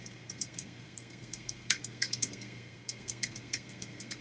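Computer keyboard typing: a quick, uneven run of faint key clicks as a word is typed.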